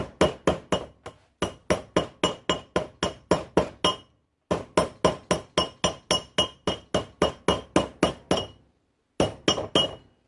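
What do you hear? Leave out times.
Hammer rapidly striking a thin metal strip held over a steel pipe, bending it to shape.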